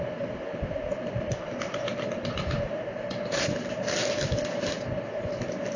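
A plastic potato-chip bag crinkling as it is handled and a hand reaches in for a chip, the loudest crackling about three to four and a half seconds in. Scattered light clicks and taps come before it, and a steady hum runs underneath.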